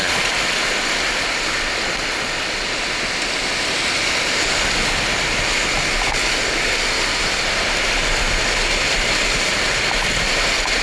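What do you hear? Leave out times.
Whitewater rapids rushing steadily around an inflatable kayak.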